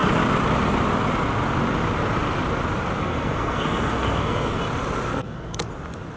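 Motorcycle riding noise, engine and wind rush on the camera mic, that drops off suddenly about five seconds in as the bike stops. A few light clicks and rustles follow near the end.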